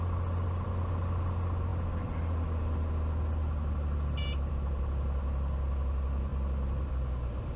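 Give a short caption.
Cessna 182T's six-cylinder Lycoming engine and propeller droning steadily.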